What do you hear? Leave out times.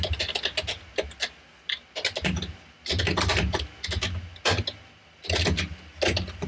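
Typing on a computer keyboard.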